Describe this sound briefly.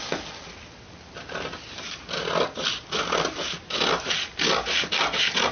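Scissors cutting through stiff brown pattern paper.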